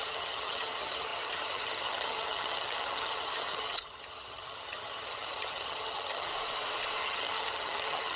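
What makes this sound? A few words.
ticking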